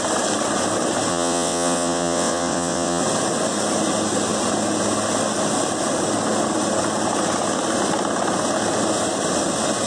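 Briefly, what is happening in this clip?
Steady mechanical engine noise with a low rumble, running evenly without a break.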